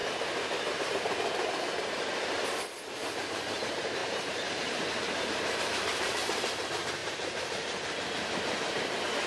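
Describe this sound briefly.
Norfolk Southern EMD SD70ACe diesel locomotive sounding two long horn blasts.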